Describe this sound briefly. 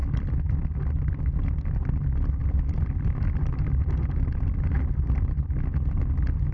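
Vehicle driving on a gravel dirt road, heard from a camera on its front bumper: a steady, loud low rumble of tyres and wind, with many small ticks throughout.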